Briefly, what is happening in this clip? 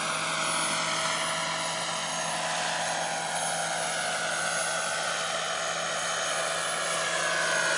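RC scale-model Eurocopter EC120 Colibri turbine helicopter in flight: a steady high turbine whine over the rotor noise.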